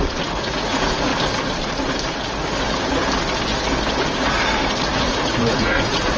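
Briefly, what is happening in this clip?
Steady rain falling.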